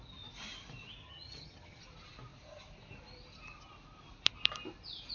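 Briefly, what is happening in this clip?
Small birds chirping in the background.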